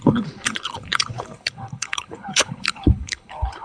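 Close-miked chewing and mouth smacking of grilled chicken and rice, an irregular run of sharp smacks with a couple of heavier, deeper bites about three seconds in.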